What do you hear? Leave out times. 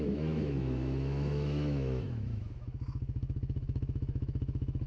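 Quad (ATV) engine revving up and down unevenly.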